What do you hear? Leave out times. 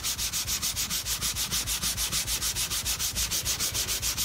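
Fluffy applicator pad scrubbed rapidly back and forth over a piece of leather, working conditioner in.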